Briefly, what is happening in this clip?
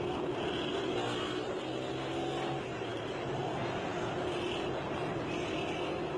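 Small motorcycle engines running steadily at road speed during wheelies. The engine pitch rises and falls slightly as the throttle is held and eased.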